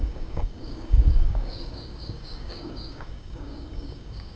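A cricket chirping in quick, even high pulses, about six a second, strongest around two seconds in. Low thumps near the start, the loudest about a second in.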